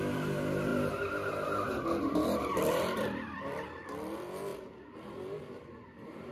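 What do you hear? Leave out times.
Car engine held at high revs with the tires squealing as the car slides through doughnuts.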